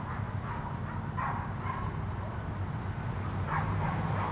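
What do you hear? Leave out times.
Birds calling in irregular clusters of short repeated notes, over a steady low rumble and a thin, steady high-pitched tone.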